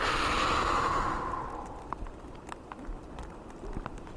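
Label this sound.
breath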